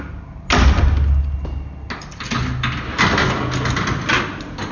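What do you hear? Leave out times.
A door being unlocked and opened: a lever handle and latch clunk, keys jangle, and a key turns in the lock of a metal security gate, giving a string of clicks and knocks.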